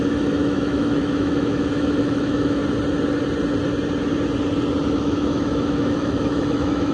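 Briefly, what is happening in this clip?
Hitachi EX200-3 crawler excavator's diesel engine running steadily.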